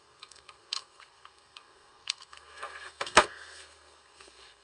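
A hot glue gun and a fur scrap being handled over a cutting mat: scattered light clicks and some rustling, with one sharp knock a little past three seconds in as the glue gun is set down on the mat.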